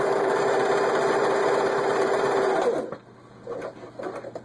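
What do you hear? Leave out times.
Singer 353 Genie sewing machine running at a steady speed, sewing its built-in blind stitch pattern.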